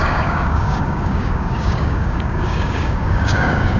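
Steady wind rumble buffeting the microphone, with a few faint rustles and clicks of handling.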